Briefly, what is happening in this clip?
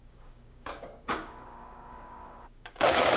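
Countertop blender with a large plastic pitcher blending a shake. After a quiet start with a couple of knocks.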